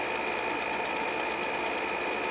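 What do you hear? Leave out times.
Steady mechanical whirr of an 8 mm film projector running, with a constant high whine over it.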